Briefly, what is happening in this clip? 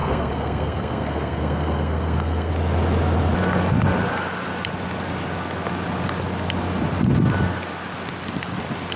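Freezing rain and sleet falling: a steady patter with scattered sharp ticks of ice pellets striking icy surfaces, over a low steady hum.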